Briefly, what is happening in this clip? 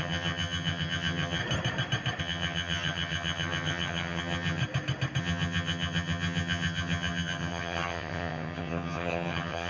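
SANY SY225 crawler excavator's diesel engine working under digging load with a fast, even pulse.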